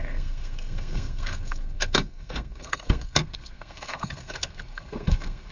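Clicks and metallic jingling of seat belt buckles and keys inside a car as its occupants unbuckle. A steady low car rumble drops away about two seconds in.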